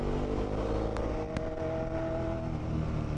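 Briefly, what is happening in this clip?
Single-cylinder engine of a Bajaj Dominar 400 motorcycle, heard from the rider's seat at road speed.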